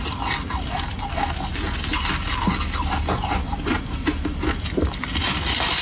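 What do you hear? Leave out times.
Soft, foamy freezer frost being bitten and chewed close to the microphone, with a crunching, crackling sound.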